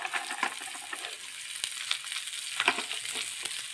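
Bean sprouts and fried tofu stir-frying in a wok: a steady sizzle, with a metal spatula scraping and knocking against the pan a few times, most sharply about three seconds in.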